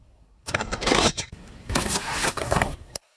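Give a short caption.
Hard plastic crackling and cracking as a car tyre rolls onto a plastic jug and flattens it, a quick run of sharp snaps. After a short pause come two further noisy bursts of crushing.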